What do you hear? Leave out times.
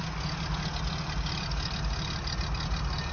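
Toyota FJ40 Land Cruiser's inline-six petrol engine idling steadily while it warms up just after a choked cold start.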